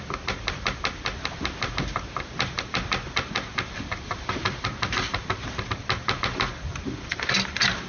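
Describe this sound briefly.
Q-tip dabbing paint dots onto a canvas.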